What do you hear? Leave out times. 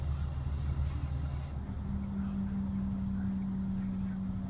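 Navistar International DT466E inline-six turbo diesel of an IC CE300 school bus, heard from inside the cab as the bus pulls away and gains speed.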